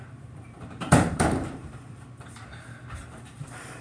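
Two quick, sharp knocks about a second in, a third of a second apart, then faint room noise.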